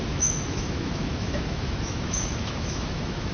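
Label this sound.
bird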